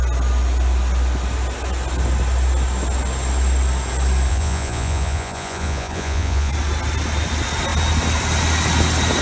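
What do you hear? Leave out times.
South West Trains Class 159 diesel multiple unit (159104) pulling away, its underfloor Cummins diesel engines running hard with a deep drone.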